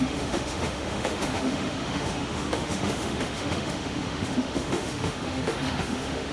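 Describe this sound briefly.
Berlin S-Bahn class 485 electric train running past close by, its wheels clattering over the rail joints with a low hum under the rattle.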